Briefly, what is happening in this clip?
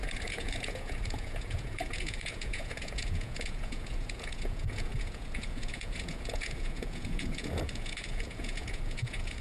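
Underwater ambience picked up through a camera housing on a rocky seabed: a steady crackle of many sharp clicks, with a few dull low thumps.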